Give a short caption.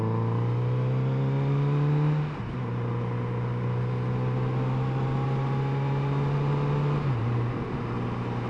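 Motorcycle engine heard from the rider's helmet with wind and road noise.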